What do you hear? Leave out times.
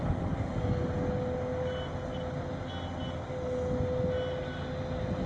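Sennebogen 870 M material handler running as its boom swings and the grapple picks up logs: a steady machine drone with a held whine over it.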